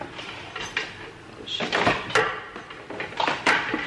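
A handful of sharp knocks and clacks of household items being handled and put away during tidying, the loudest in the second half.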